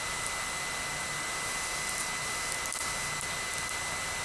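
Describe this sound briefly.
Scattered small clicks and light knocks from hands working hair and pins close to the microphone.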